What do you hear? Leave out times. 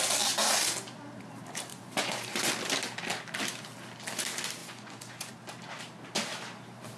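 Packaging being handled.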